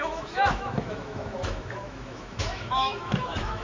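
A football kicked in a run of passes: four sharp thuds about a second apart. Players shout between the kicks.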